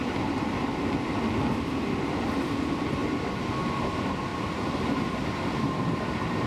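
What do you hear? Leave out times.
Seibu Railway electric commuter train running steadily along the line: an even rumble of wheels on rail with a steady hum and whine, and a few faint clicks over rail joints.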